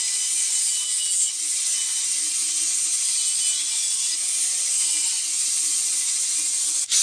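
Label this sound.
power tools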